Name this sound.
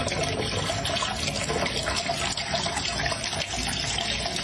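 water tap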